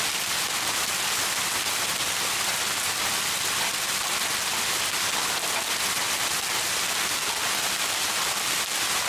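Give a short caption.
Steady rain: an even hiss dotted with many small ticks of falling drops.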